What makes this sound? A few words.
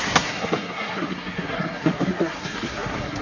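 thunder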